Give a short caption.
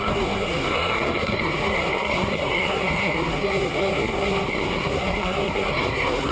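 Inline-four sportbike engine heard onboard at track speed, with wind rush.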